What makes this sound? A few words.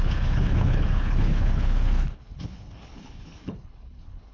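engine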